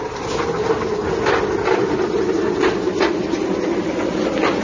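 Wheeled trolley rolling over a concrete path with a steady rumble and several sharp, irregular clunks and rattles.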